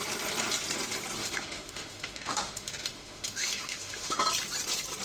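Kitchen tap running, dying away about one and a half seconds in, followed by a few sharp clinks of kitchenware.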